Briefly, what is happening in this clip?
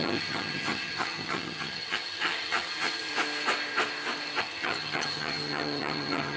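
Steam locomotive New Haven 3025 approaching under steam.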